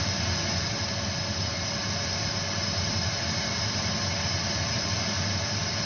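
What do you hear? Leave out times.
Stuttgart Engineering STV 130 small turboprop engine running steadily at low propeller speed, a high turbine whine over a steady low rumble.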